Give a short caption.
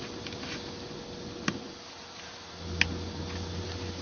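HP Envy x360 laptop display assembly being pried and taken apart by hand: scattered sharp clicks and scraping rubs of the housing and panel, with a faint steady electrical hum underneath.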